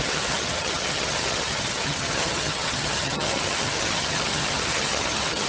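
Steady rush of a waterfall pouring into a rocky plunge pool, with splashing as a person swims and wades out through the shallow water.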